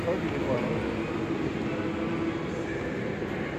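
Steady shopping-mall background noise with a constant low hum and faint voices in the distance.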